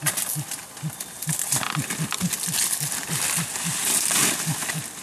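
Rustling and crackling of dry leaves, ferns and branches as a person pushes through forest undergrowth. Underneath, a low pulse repeats about three times a second throughout.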